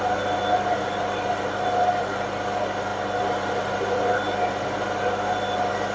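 Metal lathe running steadily under a turning cut, its motor and gearing humming evenly while the tool takes about 1.2 mm off the diameter of a round metal workpiece.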